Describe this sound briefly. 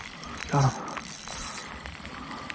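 Spinning reel being cranked to retrieve a hooked trout.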